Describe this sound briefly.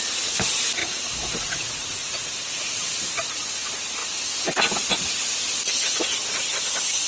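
Metal clicks and clinks of hand tools and parts on the cast-aluminium housing of a self-priming water pump being taken apart, over a steady hiss.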